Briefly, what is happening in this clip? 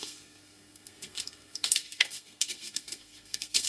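Penknife blade scraping and picking hardened, oil-soaked felt out of a metal lathe bed wiper holder: irregular scratches and small sharp clicks of blade on metal.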